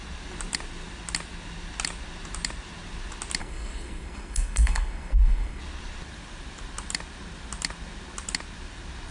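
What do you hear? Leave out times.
About a dozen separate, irregularly spaced clicks from a computer mouse and keyboard.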